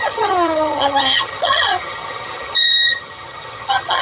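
Yellow-headed Amazon parrot calling: a long falling call, then a few short chattering calls, then a brief loud, shrill whistle on one steady pitch about three seconds in.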